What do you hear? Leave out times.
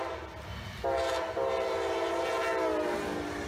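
Horn of an Amtrak P42DC diesel locomotive sounding a series of blasts for a grade crossing, growing louder as the train approaches.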